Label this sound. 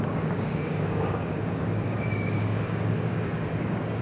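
engine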